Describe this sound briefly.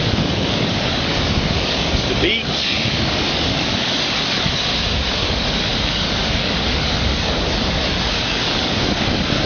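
Heavy high-tide surf breaking on a sandy beach: a steady, unbroken rush of waves and foam, with wind buffeting the microphone.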